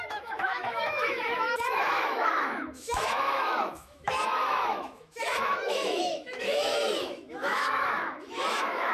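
A group of children chanting together in rhythm, about one shout a second.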